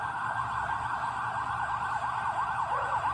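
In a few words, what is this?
siren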